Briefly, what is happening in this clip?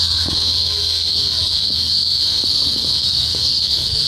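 Steady high-pitched insect drone that pulses gently, with a low hum underneath and a few faint clicks.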